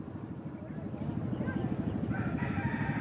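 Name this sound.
rooster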